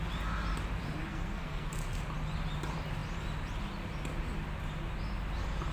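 Tennis balls struck with rackets during a volley drill: a few sharp pops at uneven intervals over a steady low background rumble.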